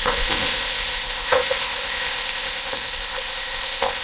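Sliced onions and mushrooms sizzling in oil and butter in a frying pan, stirred with a wooden spoon. The spoon clicks against the pan a few times, the sharpest about one and a half seconds in.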